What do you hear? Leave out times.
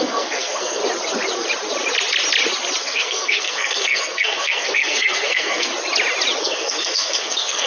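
Birds chirping and trilling in a busy chorus, with a high thin insect-like buzz that comes and goes in short spells.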